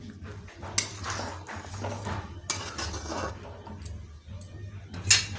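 A metal spatula scraping and clanking against a metal wok while stirring a thick masala curry. There are three sharp knocks with scraping between them, and the loudest knock comes near the end.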